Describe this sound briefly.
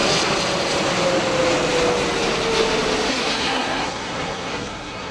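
Boeing 777-300ER's GE90 turbofan engines on final approach, growing steadily louder as the airliner nears, with a rushing roar and a high fan whine.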